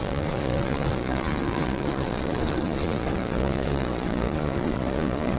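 Go-kart engine running at a steady pitch, heard from the kart itself, under a steady rushing noise of wind and spray off the wet track.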